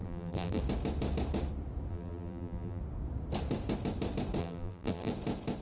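Rapid knocking on a door: three quick bursts of raps, each about a second long, one near the start, one in the middle and one near the end.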